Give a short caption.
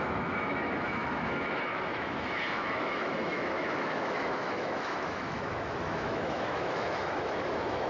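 Twin turbofan engines of a Boeing 737 airliner at takeoff thrust: a loud, steady jet roar through the takeoff roll, lift-off and climb-out.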